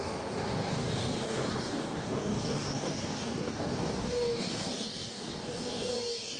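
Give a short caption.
Trenitalia E402A electric locomotive and its InterCity coaches running past along the platform: a steady rolling rumble of wheels on rail with high-pitched wheel squeal.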